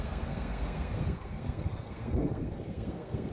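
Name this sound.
train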